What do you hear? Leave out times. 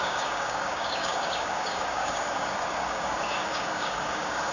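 Small garden birds at feeders giving scattered short, high chirps and calls over steady background noise.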